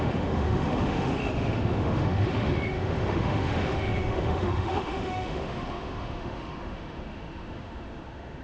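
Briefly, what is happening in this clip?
Double-stack intermodal freight cars rolling past, steel wheels squealing in several thin high tones over the rolling noise.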